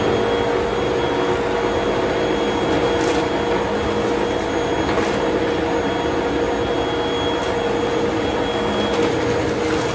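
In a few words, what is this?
vacuum cleaner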